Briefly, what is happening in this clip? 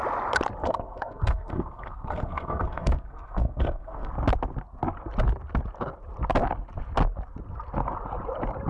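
Water rushing and gurgling against a camera held in or just under the sea surface, muffled, with many sharp knocks and clicks scattered throughout.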